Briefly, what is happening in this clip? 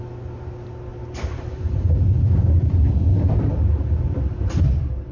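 Under-floor equipment of a Seibu 2000 series commuter train car, heard from above its line breaker.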